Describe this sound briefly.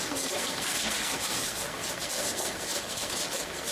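Graphite stick scratching faintly across watercolour paper in short, irregular strokes as an outline is sketched.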